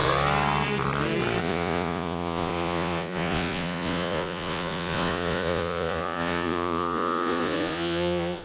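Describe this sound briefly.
An 85cc two-stroke motocross bike engine is heard at close range.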